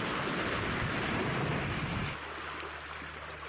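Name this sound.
ambience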